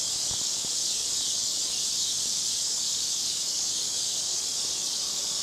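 Steady high-pitched chorus of insects such as crickets, unbroken and even in level.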